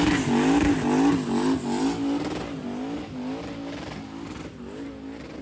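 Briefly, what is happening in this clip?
Twin-turbo LS V8 in an Infiniti sedan revving hard through a burnout.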